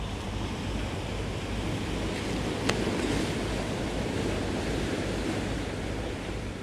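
Sea waves washing onto a rocky shore, a wave swelling up about two and a half seconds in, with a single sharp click at that moment. A low wind rumble on the microphone underneath.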